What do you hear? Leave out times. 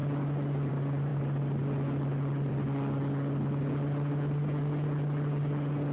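Brushless electric motor and propeller of an RC Cessna 182 model plane in flight, heard from a phone taped to the airframe.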